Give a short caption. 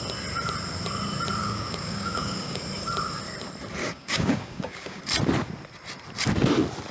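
Outdoor ambience with birds calling in repeated short high chirps.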